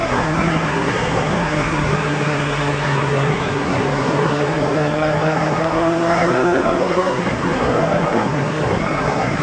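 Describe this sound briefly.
Motorcycle engine on the move: it drops in pitch as it slows.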